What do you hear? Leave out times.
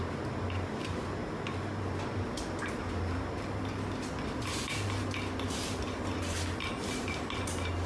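A spoon scraping and clinking against an earthenware mortar as dipping sauce is scooped out and poured into small bowls, in scattered light clicks and scrapes. A low hum runs underneath.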